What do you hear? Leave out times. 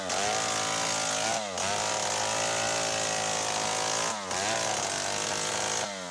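Stihl chainsaw idling.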